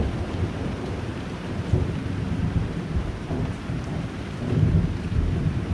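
Thunderstorm: a low rumble of thunder over wind and rain, swelling again about four and a half seconds in.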